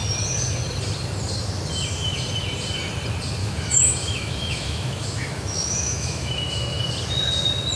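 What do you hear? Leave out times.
Woodland songbirds calling in many short, high chirps and whistled notes over a steady low background rumble.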